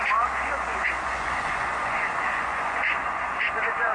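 Long-distance mediumwave AM reception of All India Radio on 1566 kHz: a weak news-reader's voice, too faint to make out, under steady hiss and static. Several crackles cut through, and the sound has the narrow, muffled band of AM radio.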